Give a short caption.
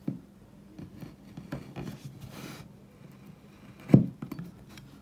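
Hand wood-carving gouge cutting and paring into a wooden board.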